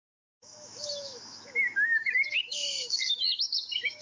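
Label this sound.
bird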